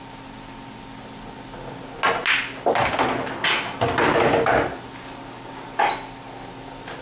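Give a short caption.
Pool balls clacking on a pool table: sharp single knocks of cue on ball and ball on ball, and two runs of quick rattling knocks as balls are pocketed, over a steady low hum.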